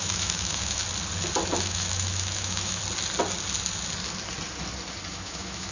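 Nine-grain dosa batter sizzling in oil on a hot iron dosa griddle (tawa): a steady hiss that eases off slightly in the second half.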